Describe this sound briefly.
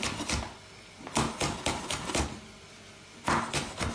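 Knife slicing green chillies on a wooden cutting board.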